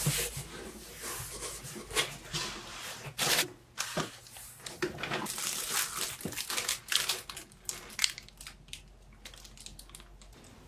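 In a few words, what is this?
plastic bags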